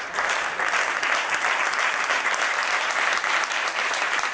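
Spectators applauding, a dense, even clatter of many hands clapping, cheering on a long jumper through his run-up.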